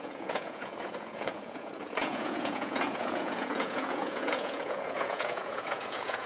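Hand-pushed double-bogie wagon on a home-made narrow-gauge railway rolling along, its steel wheels rattling and clicking over the steel rails, louder from about two seconds in.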